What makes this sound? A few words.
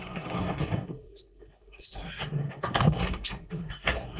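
red siskin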